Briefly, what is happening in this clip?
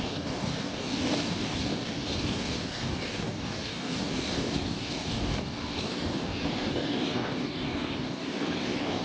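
Diesel locomotive hauling a passenger train, its engine droning steadily over a constant rush of wheel and air noise, heard from an open carriage window.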